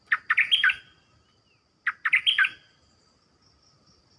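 Stripe-throated bulbul singing two short phrases of four or five quick notes each, about two seconds apart.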